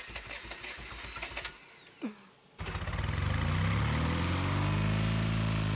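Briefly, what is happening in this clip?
Zhiguli (VAZ) four-cylinder engine, running on slime in place of oil, idles.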